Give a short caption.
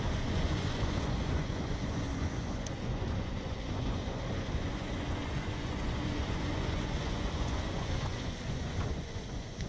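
Wind rushing over the camera microphone and tyre noise from a bicycle coasting fast downhill on asphalt, with a faint hum that wavers slightly in pitch.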